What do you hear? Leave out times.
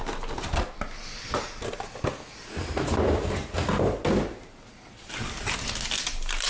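Foil wrappers of Panini Prizm football card packs crinkling and tearing as they are handled and opened.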